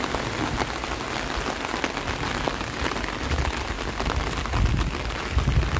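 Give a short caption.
Heavy rain falling on a tin roof: a dense, steady hiss of drops.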